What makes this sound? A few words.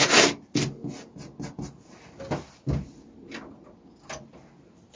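sanding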